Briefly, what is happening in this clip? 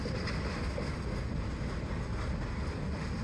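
The cars of a relief train (crane car, boxcars, caboose) rolling past.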